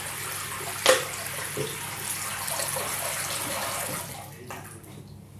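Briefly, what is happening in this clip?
Soapy water draining out of a ceramic washbasin.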